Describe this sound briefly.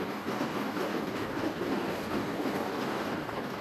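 Steady hiss of rain falling, with a few sharper ticks of single drops.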